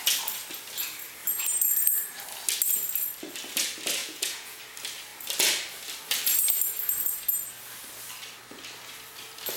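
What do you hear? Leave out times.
A dog licking a baby's face: short wet licks coming irregularly, some in quick clusters.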